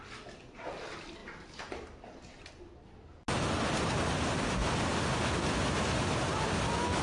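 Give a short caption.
Flash floodwater. First a quieter stretch of water moving over a flooded floor, with scattered clicks and knocks.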